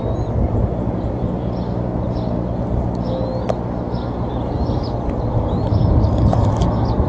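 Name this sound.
bird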